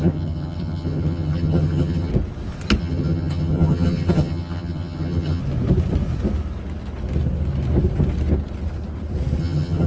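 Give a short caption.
Low, steady rumble of a car driving, engine and tyre noise picked up by a dashboard recorder inside the car.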